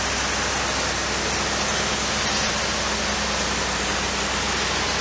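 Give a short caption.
Bentley V8 engine driving a generator, running on LPG at a steady, servo-governed speed, loud and even with a constant low hum.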